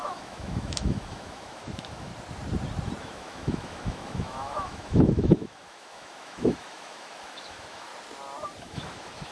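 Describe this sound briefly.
Gusty wind noise on the microphone.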